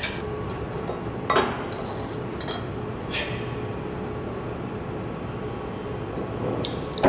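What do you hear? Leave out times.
Oxy-acetylene gas torch hissing steadily while metal pieces clink sharply several times.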